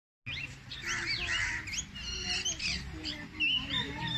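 Many small birds chirping and twittering at once, short high calls overlapping; the sound cuts in abruptly about half a second in.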